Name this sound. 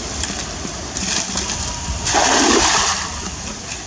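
splash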